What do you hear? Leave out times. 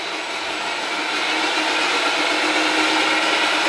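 Cordless DeWalt drill spinning a lawnmower blade mounted on a test shaft.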